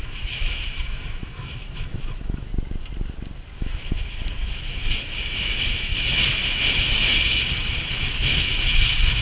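Skis hissing and scraping over packed snow during a downhill run, with wind buffeting the microphone in a low rumble. The hiss grows louder about halfway through as speed builds.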